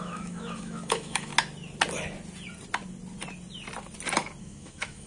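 Sharp plastic clicks and knocks from a Fujiyama hammer drill's housing as parts are handled and fitted together during reassembly, about eight separate clicks at uneven intervals.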